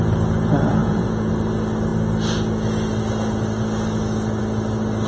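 Room tone: a steady low hum with no speech.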